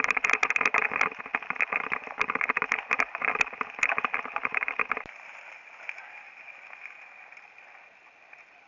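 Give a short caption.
Rattling and wind noise from a moving camera, thick with clicks and knocks.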